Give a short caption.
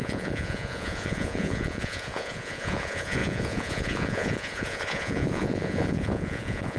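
Wind buffeting the microphone over the low running noise of a moving vehicle: a loud, uneven rumble with no pauses.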